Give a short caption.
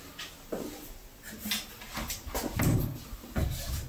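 Built-in wooden cabinet doors being opened and shut, giving a string of knocks and thumps.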